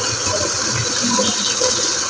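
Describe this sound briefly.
Steady quiet hiss of a pot of masala cooking on a lit gas burner.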